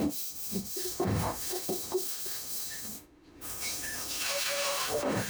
Soundscapes > Indoors
Brief Recording of me working the 3-sink compartment of a dip-shit in the kitchen of a fine dining establishment somewhere in Tulsa, OK.